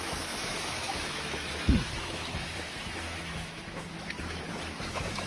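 Shallow creek water running over flat shale rock, an even rushing hiss, with one short low thump about one and a half seconds in.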